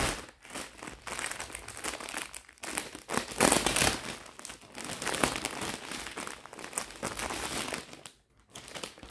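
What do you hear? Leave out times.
Clear plastic clothing packets crinkling and rustling as they are handled and unpacked, in irregular spells with short pauses.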